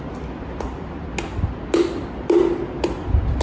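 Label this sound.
plastic bottle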